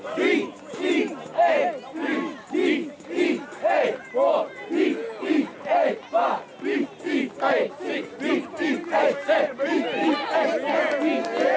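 A group of voices chanting in a steady rhythm, nearly two shouts a second, in a team celebration chant. Near the end a long held note rises in and takes over.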